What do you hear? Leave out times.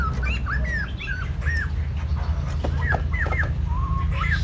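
White-crested laughingthrush singing.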